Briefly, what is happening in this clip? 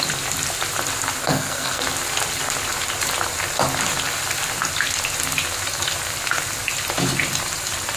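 Cabbage manchurian balls deep-frying in hot oil in a kadai, a steady sizzle of bubbling oil.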